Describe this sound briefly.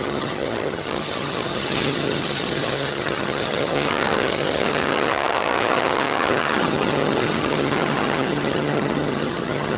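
Strong, steady wind rushing and buffeting over the camera microphone during skydiving freefall.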